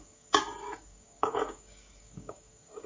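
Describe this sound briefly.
Table knife cutting slime on a hard tabletop: irregular sharp clicks and taps of the blade striking the table.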